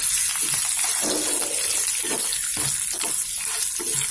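Spices, dal and freshly added curry leaves sizzling in a little hot oil in a kadhai, with a wooden spatula scraping and stirring them around the pan in irregular strokes.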